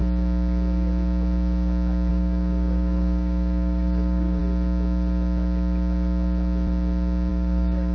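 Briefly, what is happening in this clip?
Steady electrical mains hum, a low buzz with a ladder of overtones that does not change, covering the audio feed; a voice is only faintly there beneath it.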